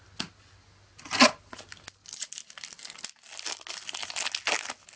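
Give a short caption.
Foil Match Attax trading-card packet being torn open and crinkled in the hands.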